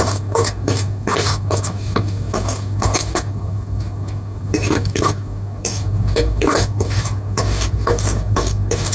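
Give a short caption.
Quick runs of sharp clinks and taps on a stainless steel mixing bowl as the banana cake batter is scraped out into the baking pan, with a steady low hum underneath.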